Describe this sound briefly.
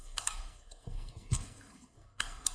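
Computer mouse clicking: a handful of short, sharp clicks spaced irregularly, some in quick pairs, over a low background hum.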